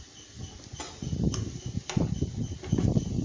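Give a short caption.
A spatula stirring chopped mushrooms in a nonstick kadai.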